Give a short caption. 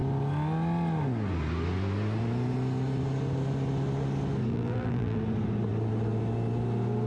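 Onboard sound of a small dirt-track race car's engine, running steadily at low revs while the car rolls slowly in line.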